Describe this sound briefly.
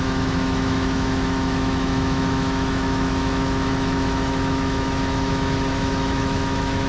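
In-cabin sound of a 1993 BMW E36 325i's M50B25 inline-six with aftermarket headers and exhaust, pulling at steady speed on the motorway over constant tyre and road noise.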